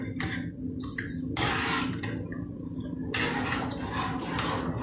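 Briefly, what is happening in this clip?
Metal spoon stirring a thick chocolate milk and cornstarch mixture in a pot on the cooktop: repeated scraping strokes against the pot, with a few sharper knocks on its side. The mixture is stirred constantly as it heats so it does not stick. A steady low hum runs underneath.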